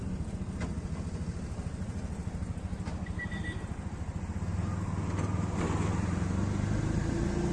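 Auto-rickshaw's small engine running steadily as it drives along, heard from inside the open passenger cabin, getting louder a little past the middle.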